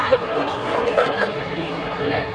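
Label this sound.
voices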